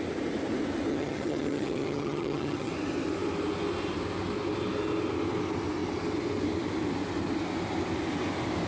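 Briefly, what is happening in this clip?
GAM mini combine harvester running while it cuts paddy: a loud, steady mechanical drone from its engine, cutter and threshing works.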